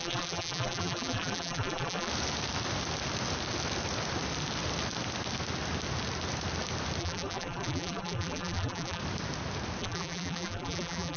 Waters Edge - Watching a Storm Come in
Listen along as I watch a mid morning severe warned storm come through. Theres some wind initially then a hard rain falls. The local Skywarn net can be heard from my radio. Fortunately there was no hail or damage.